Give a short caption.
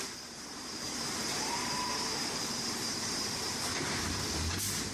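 Fanuc 420iF palletizing robot cycling. Its servo motors whine, rising and falling with each arm move.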